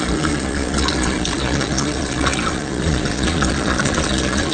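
Coffee pouring in a thin stream into a ceramic mug, a faint steady trickle with small drips as the mug fills, over a steady hum.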